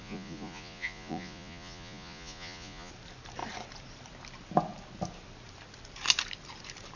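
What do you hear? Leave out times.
A German Shepherd-mix dog chewing and crunching raw food from a stainless-steel bowl, with irregular clicks and knocks.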